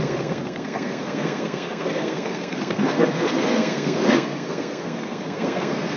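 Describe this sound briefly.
Steady noisy wash of sea water and wind at the edge of a concrete breakwater, without any regular rhythm or engine tone.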